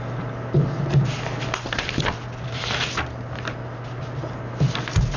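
Handling noises at a desk: a scatter of clicks, taps and rustles, busiest in the first half and again about four and a half seconds in, over a steady low hum.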